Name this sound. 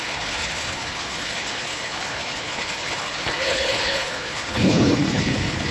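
hiss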